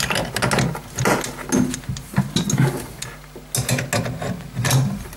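Irregular metal clicks and knocks of an adjustable spanner being fitted and worked onto the compression nut of a braided flexible hose connector.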